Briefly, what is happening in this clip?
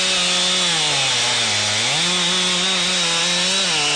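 Two-stroke chainsaw at full throttle cutting through a standing tree trunk in a felling cut.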